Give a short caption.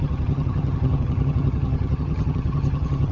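Yamaha Ténéré 700's parallel-twin engine running steadily at low revs, a rapid, even pulsing.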